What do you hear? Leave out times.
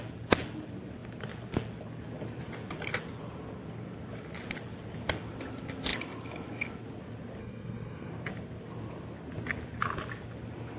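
Small picture frames being handled and set on a wall board: sharp clicks and knocks at irregular intervals, some in quick runs of two or three.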